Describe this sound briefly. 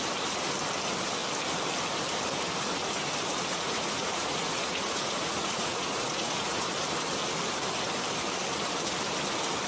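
Steady rain, a dense, even hiss of drops splashing onto a puddle, with the odd louder drop standing out.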